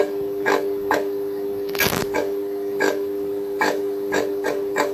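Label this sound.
fluorescent starter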